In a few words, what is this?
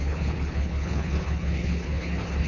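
road traffic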